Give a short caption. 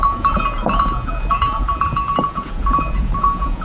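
Herd of goats moving over rocks, with a small metal bell on the herd clinking rapidly and continuously.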